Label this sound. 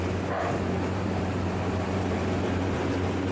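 dog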